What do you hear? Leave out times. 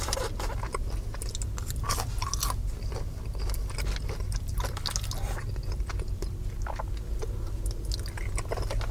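Close-miked chewing and mouth sounds of someone eating soft food, macaroni and cheese and chicken and dumplings, with a black plastic fork scraping and clicking against a plastic takeout bowl. A steady low hum runs underneath.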